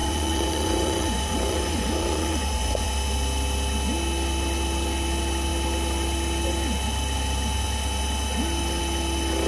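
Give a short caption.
CNC milling machine cutting a connecting rod with an end mill under flood coolant. There is a steady motor hum and spindle whine.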